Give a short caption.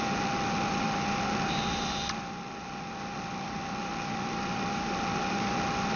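Small electric motor of a homemade miniature borewell drilling rig, switched on and running steadily as it turns the drill rod into the soil, with a steady whine.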